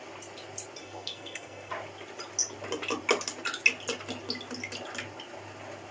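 Fruit juice pouring from a carton spout into stainless-steel mugs, a thin stream splashing into the liquid, with scattered sharp clicks and taps loudest around three to four seconds in.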